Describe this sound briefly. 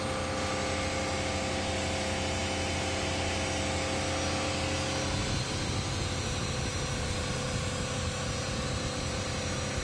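2009 GM/Chevy 6.0L gasoline V8 running in the truck, idling steadily with a low hum.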